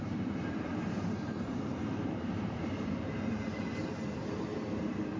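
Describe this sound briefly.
Double-stack intermodal freight train's loaded well cars rolling past close by: a loud, steady rumble of steel wheels on the rails.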